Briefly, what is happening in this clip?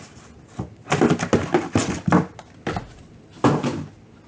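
Shrink-wrapped trading-card hobby boxes being handled, slid and set down against each other and the table.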